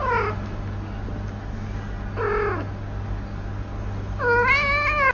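Domestic cat meowing three times: two short meows falling in pitch, then a longer, drawn-out meow. A steady low hum runs beneath and cuts off abruptly near the end.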